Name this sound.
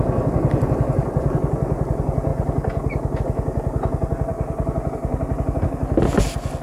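motorcycle engine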